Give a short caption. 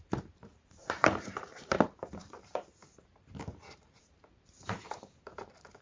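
Flexible LED light strips and their plastic-backed reels rustling and crinkling as they are handled and laid out, with irregular clicks and taps.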